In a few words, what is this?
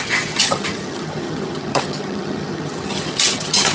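spoon and bowl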